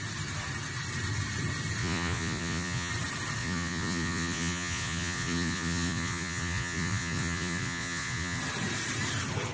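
Cordless drill/driver running steadily under load, driving a screw through a switch box into a metal table leg, with a steady high whine and hiss. It stops suddenly near the end.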